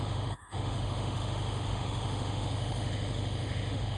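Coal freight train led by an HGMU-30R diesel locomotive creeping in slowly, a steady low drone and rumble. The sound drops out for a moment about half a second in.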